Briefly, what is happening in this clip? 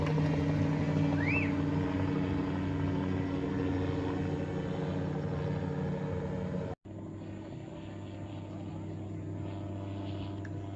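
Off-road rally car's engine running steadily as it crawls over a boulder-strewn riverbed, slowly fading.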